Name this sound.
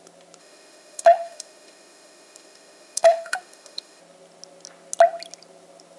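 water drip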